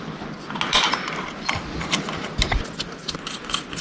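Scattered light clicks and taps of small bolts and parts being handled against an NP435 transmission case. The sharpest click comes about a second in, with a couple of soft knocks a little past the middle.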